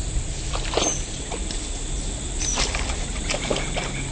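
Steady high-pitched insect trilling from the surrounding vegetation, with a scatter of short rustles and clicks close by about a second in and again three to four seconds in.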